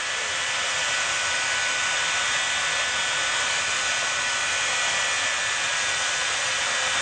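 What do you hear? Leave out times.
Shockwave semi truck's three jet engines idling while the truck stands still: a steady rushing hiss with a steady high whine running through it.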